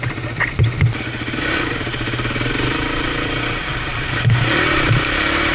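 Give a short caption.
Dirt bike engine running while riding a rough trail, with repeated knocks and clatter from the bike over bumps.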